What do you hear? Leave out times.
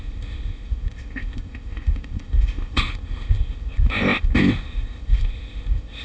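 Footsteps in snow, walking uphill at a steady pace, over a low rumble of wind on the microphone.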